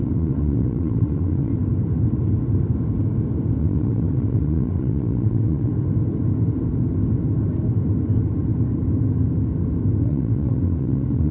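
Steady low rumble inside the cabin of a Boeing 737 MAX 8 in flight: airflow and the CFM LEAP-1B engines, with a faint steady hum in it.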